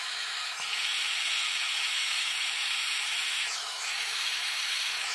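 Handheld gas torch flame hissing steadily while heating a copper pipe fitting to sweat-solder it. The hiss grows louder about a second in and dips briefly near four seconds.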